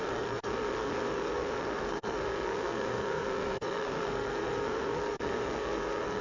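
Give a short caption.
The 'I'm Peppa Pig' voice line layered over itself a huge number of times, merged into a dense, steady hum-like noise in which no words can be made out.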